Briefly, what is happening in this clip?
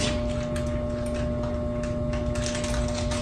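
Steady electrical hum with faint, scattered light clicks and ticks of hand work on the truck's sheet-metal fender.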